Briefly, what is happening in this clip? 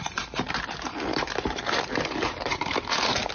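Blind-box packaging being handled.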